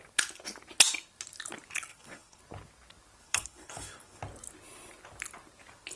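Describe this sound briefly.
Close-miked eating sounds: chewing with wet smacks and clicks of the lips and tongue, coming irregularly. The eater scoops efo riro vegetable soup off the plate with his fingers and licks them.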